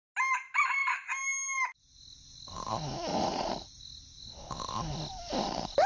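A fowl crowing, in the manner of a rooster: a few short notes and then one long held note, about a second and a half in all. After it comes a rougher, noisier stretch of softer calls.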